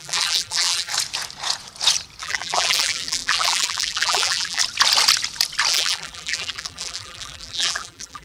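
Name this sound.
water splashing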